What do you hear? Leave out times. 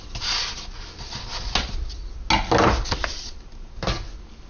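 Brown kraft-paper wrapping being handled and unfolded by hand: irregular rustling and crinkling of stiff paper.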